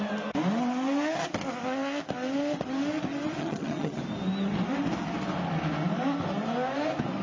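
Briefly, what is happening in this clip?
Audi Sport Quattro S1's turbocharged five-cylinder rally engine revving hard, its pitch rising and falling again and again with rapid throttle changes as the car is driven flat out and sideways, with tyres squealing.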